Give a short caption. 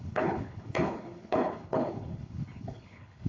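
Meat cleaver chopping goat meat into pieces on a wooden log chopping block.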